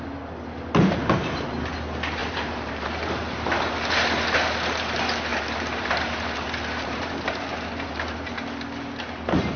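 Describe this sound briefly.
Building demolition: concrete and debris cracking, breaking and crashing down in a continuous rattle. Sharp impacts come at irregular intervals over a steady low engine drone from the demolition machinery.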